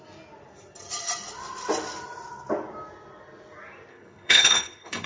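Cumin seeds poured from a steel bowl into a dry frying pan, a light pattering hiss with a couple of small knocks from about one to two and a half seconds in. About four and a half seconds in comes a single sharp clink, the loudest sound.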